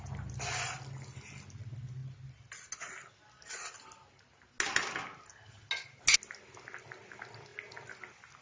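A spoon stirring jaggery into a thick tamarind curry in a metal pan, scraping and clinking against the pan several times, with a sharp clink about six and a half seconds in.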